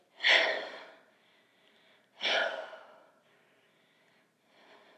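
A woman's audible breaths, twice: one about half a second in and another about two and a half seconds in, each starting sharply and fading within under a second.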